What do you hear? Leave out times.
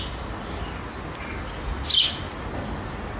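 Songbirds chirping and trilling, several calls overlapping.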